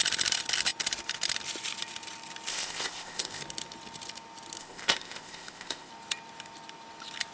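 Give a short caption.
Cloth and a small tool rubbing and scraping over the metal levers of a BSR UA15SS record changer's tone arm mechanism as old gunk is cleaned off, with many small metallic clicks and rattles from the moving parts.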